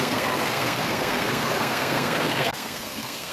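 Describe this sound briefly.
Small waterfall pouring down a rock face and splashing onto stone: a steady rush of falling water.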